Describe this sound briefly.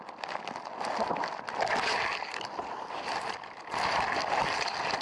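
An angler falling into a stream.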